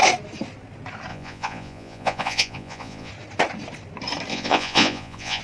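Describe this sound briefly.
Plastic toys knocking and clattering as they are picked up, dusted and set back down on a tabletop.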